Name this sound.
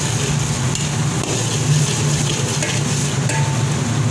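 frying food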